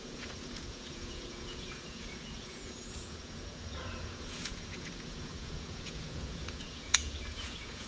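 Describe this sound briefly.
Webbing straps and buckles of a hunter's safety harness being put on and adjusted.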